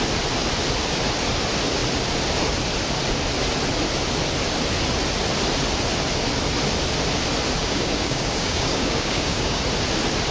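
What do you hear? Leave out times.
Small stream cascading over mossy boulders into a pool: a steady, even rush of falling water.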